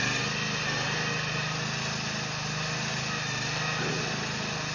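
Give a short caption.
Small engine of a 1-ton TK10 mini excavator running steadily as the machine travels and slews on its tracks.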